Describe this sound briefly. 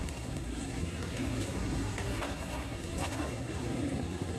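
Steady low rushing noise of a portable gas camp stove burner running under a pan of cream sauce, with a few light clicks and taps from the cooking.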